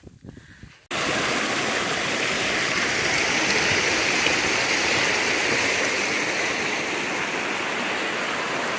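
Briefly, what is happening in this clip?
Small rocky mountain stream rushing and splashing over a cascade of stone slabs.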